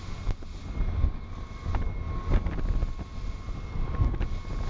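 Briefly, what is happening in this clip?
Heavy wind buffeting on the microphone aboard a fast-running boat, over the steady whine of its engine. The hull gives many short knocks and thumps as it runs over the chop.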